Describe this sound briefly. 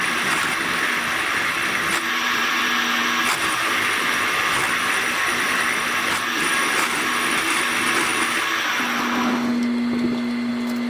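Hand file scraping in irregular strokes across a metal part held in a vise.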